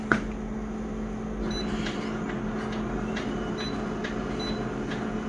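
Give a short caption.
Konica Minolta bizhub C227 copier humming steadily, with short high beeps from its touchscreen panel as settings are pressed. A few sharp knocks stand out.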